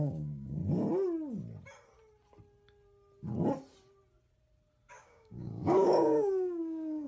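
Dog howling: a run of short howls at the start, a brief yelp about three seconds in, and one long howl that falls in pitch near the end.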